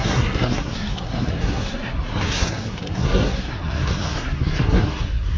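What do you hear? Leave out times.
Wind rushing over the microphone and skis sliding and scraping on snow during a fast run down a steep chute. The rush is continuous.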